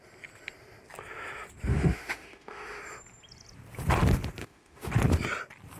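Footsteps scuffing and thudding on a concrete boat ramp, a few short steps about a second apart in the second half, as a man steps into a sidearm stone-skipping throw.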